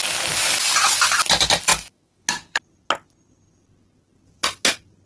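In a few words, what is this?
wok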